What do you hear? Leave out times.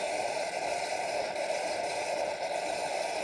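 Gourmia automatic espresso machine frothing milk from its built-in milk tank into a glass mug for a latte.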